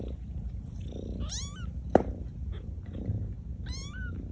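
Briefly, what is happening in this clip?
Two-week-old kittens mewing.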